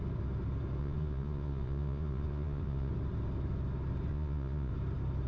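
Chenglong concrete mixer truck's diesel engine running steadily, a constant low drone with no rise or fall in pitch, heard from the cab.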